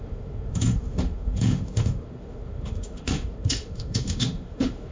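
Light clicks and clacks at an irregular pace, about ten in all, from a 1:64 diecast car-carrier truck model and its small diecast cars being handled.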